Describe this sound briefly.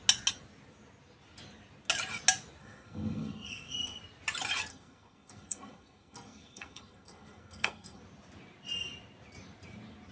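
A metal spoon clinking and scraping against a small stainless-steel bowl as thick sauce is scooped and spread, giving many short, sharp ticks at irregular intervals and a few brief squeaks.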